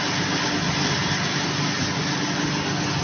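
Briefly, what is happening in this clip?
Steady, loud drone of running machinery: a continuous low hum under a wide hiss.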